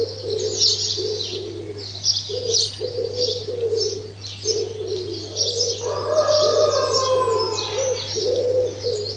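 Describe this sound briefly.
Dawn chorus of garden birds: many short high chirps and trills throughout.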